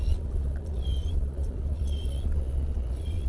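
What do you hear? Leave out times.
Steady low rumble of a car heard from inside the cabin.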